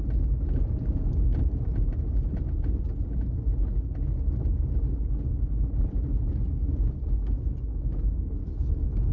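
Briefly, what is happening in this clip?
A car driving: a steady low rumble of road and engine noise.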